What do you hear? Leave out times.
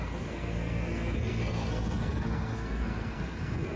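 A motor vehicle passing close by, its engine giving a steady low hum over street traffic noise.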